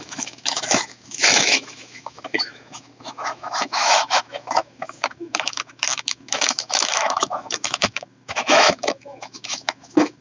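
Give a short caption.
Card box handled with scattered taps and rustles.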